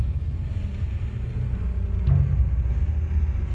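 A low, steady rumbling drone with a faint hum in it.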